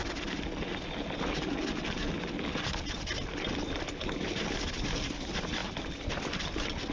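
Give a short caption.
B'Twin 520 mountain bike riding over a muddy dirt trail: steady tyre rumble on the ground, with frequent small knocks and rattles from the bike over bumps.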